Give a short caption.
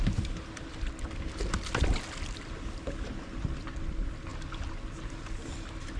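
Lake water sloshing against a fibreglass bass boat's hull with wind on the microphone, under a faint steady hum.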